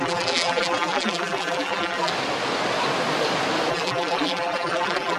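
Steady murmur of a large crowd, many indistinct voices blending into an even hiss, with no single sound standing out.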